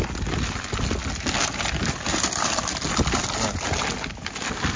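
Plastic Easter eggs clattering against one another in a rapid patter as they are poured from one reusable shopping bag into another, with the bags crinkling. Wind buffets the microphone throughout.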